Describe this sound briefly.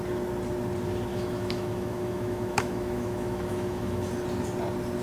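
Steady low hum of room tone with a few sharp clicks scattered through it.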